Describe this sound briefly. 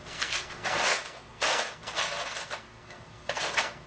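Off-camera rummaging for washers in a shop: a run of clattering knocks and scrapes, like drawers and parts being handled, in about five bursts, dying away near the two-thirds mark to a steady low hum.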